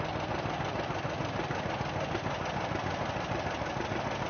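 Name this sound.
tractor engine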